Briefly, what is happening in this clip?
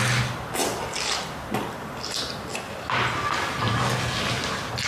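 Close-up chewing of a mouthful of salad: irregular, soft crisp crunches.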